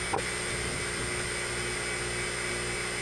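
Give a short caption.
Steady hiss of hurricane wind and rain with a faint whine through it, broken by three sharp clicks.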